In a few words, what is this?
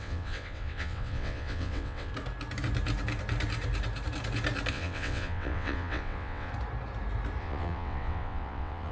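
hand tools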